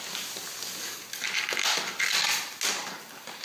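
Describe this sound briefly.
A Great Pyrenees gnawing on a giant rawhide bone.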